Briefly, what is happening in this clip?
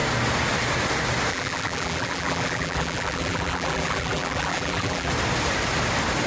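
Heavy tropical-storm rain pouring down steadily, a constant even hiss with no letup.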